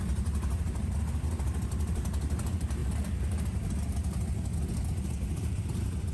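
Dirt modified race car's V8 engine idling loudly and steadily, with a low, even sound that does not change.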